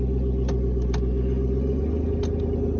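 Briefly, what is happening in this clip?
Twin-turbocharged Coyote 5.0 V8 of a 2014 Mustang heard from inside the cabin, running steadily while driving slowly.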